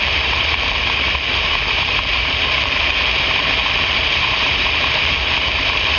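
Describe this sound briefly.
Cessna 180 floatplane's six-cylinder piston engine and propeller running with a steady, unbroken drone.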